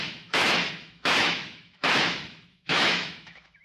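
Five gunshots fired one after another, a little under a second apart, each with a short ringing tail: target shooting on a firing line.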